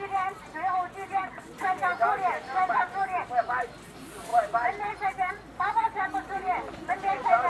Nan'an, Chongqing, Chiny - Sound commercial on stalls
Sound commercials on stalls neighbouring oneself
Binaural - Olympus LS-100